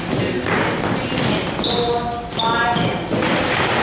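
Indistinct voices talking over footsteps and a few sharp thuds on a wooden floor as people dance.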